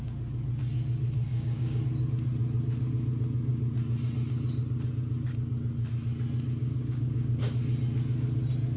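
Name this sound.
car engine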